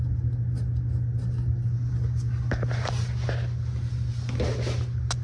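A steady low hum in a small room, with a few faint rubbing and tapping sounds from about halfway in and one sharper click near the end.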